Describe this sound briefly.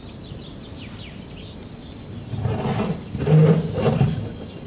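Kitchen utensils clinking and knocking against dishes.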